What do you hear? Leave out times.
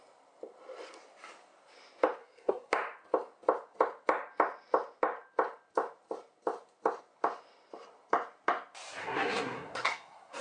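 Kitchen knife cutting boiled carrots on a plastic cutting board.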